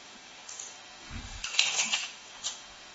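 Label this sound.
keyboard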